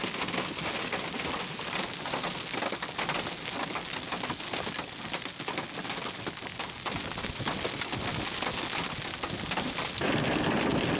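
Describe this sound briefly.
Dime-size hail and rain pelting the ground in a severe thunderstorm: a dense, steady patter of small impacts.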